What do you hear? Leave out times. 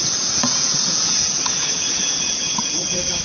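A steady, high-pitched chorus of insects.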